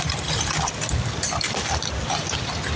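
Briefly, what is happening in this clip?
Scattered faint snaps, crackles and rustles of bush branches and dry leaf litter as gray langurs climb and pull at wild karonda bushes to feed.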